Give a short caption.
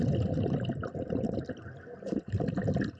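Underwater scuba breathing.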